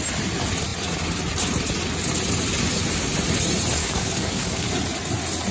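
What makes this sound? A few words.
tractor engine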